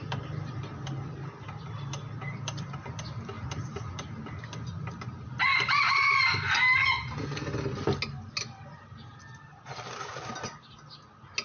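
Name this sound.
rooster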